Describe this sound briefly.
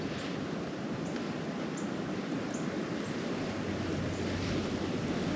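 Steady blizzard wind rushing over the microphone, with faint scattered light ticks.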